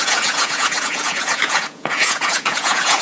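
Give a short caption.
Spoon stirring white glue and soap in a bowl: a fast, continuous rasping scrape against the bowl.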